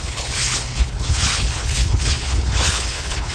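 Dry autumn leaves rustling and crunching as they are kicked and walked through, in repeated noisy swishes over a steady low rumble.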